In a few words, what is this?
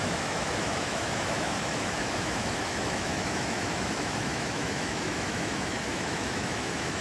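stream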